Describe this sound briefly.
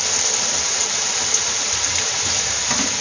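Sliced onions hitting about a cup of hot oil and frying, with a sizzle that starts suddenly and slowly eases into a steady hiss as the onions fry to brown.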